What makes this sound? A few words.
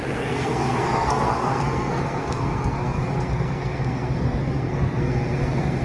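train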